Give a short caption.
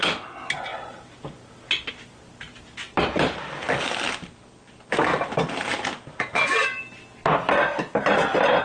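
Metal pot and lid clattering and scraping.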